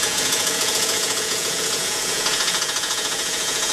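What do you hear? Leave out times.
Handheld power drill running steadily with its bit cutting into a wooden engine firewall, enlarging a hole for a linkage.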